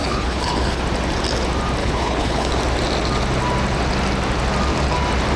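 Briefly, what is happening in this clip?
Suzuki Address 125 scooter's single-cylinder engine idling at a standstill.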